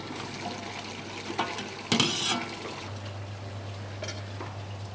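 Soft kitchen sounds of a utensil clinking and scraping in a pot of soup as it is cooked, with the loudest clatter about two seconds in. A low steady hum comes in about three seconds in.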